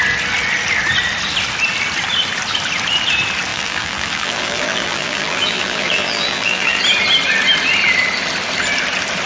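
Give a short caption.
Songbirds singing in short bursts of quick chirps and whistled phrases that come and go, over a steady rushing background noise.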